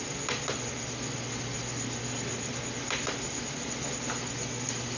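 A few separate keystrokes on an AULA F2088 mechanical gaming keyboard, most heard as a quick pair of sharp clicks, spaced a couple of seconds apart over a faint steady hiss.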